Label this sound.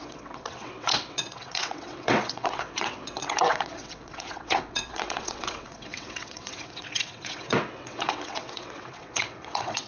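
slime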